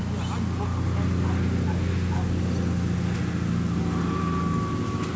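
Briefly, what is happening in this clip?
An engine running at a steady low hum with an even pitch.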